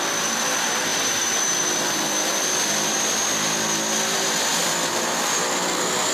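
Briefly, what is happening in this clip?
Turboprop aircraft engines and propellers running loud and steady.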